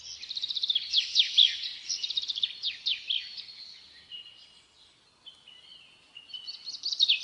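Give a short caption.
A songbird singing.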